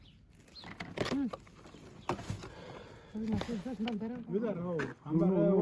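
People talking, with a few sharp clicks in the first half.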